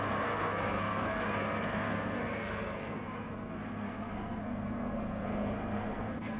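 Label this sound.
construction machinery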